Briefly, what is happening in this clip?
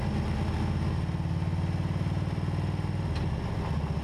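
Harley-Davidson Road King's V-twin engine running steadily as the motorcycle is ridden, its low exhaust note rising and falling slightly in pitch a few times.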